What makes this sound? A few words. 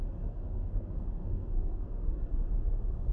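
car interior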